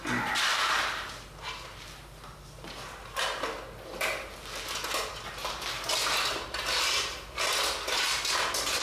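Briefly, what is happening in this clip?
Irregular metallic scraping and clinking from steel armour pieces being worked by hand.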